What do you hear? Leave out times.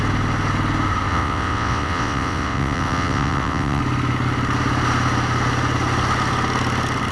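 Motorcycle engine running under way, its note shifting a few times, with steady wind noise over the microphone.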